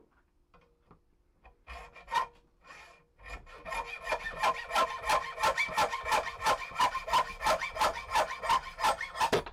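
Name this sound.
hacksaw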